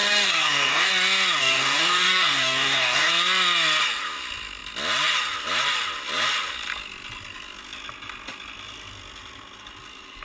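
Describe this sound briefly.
Stihl two-stroke chainsaw idling.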